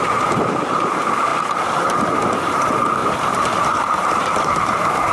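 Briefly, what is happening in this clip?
Wheels of a Gauge 1 model steam train's wagons rolling along the track, heard from on board.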